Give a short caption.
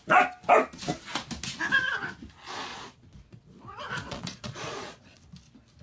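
A German Shepherd puppy gives about five quick, sharp barks. A cat answers with a short yowl and two hisses.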